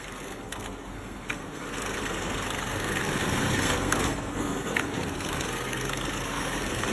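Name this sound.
sewing machine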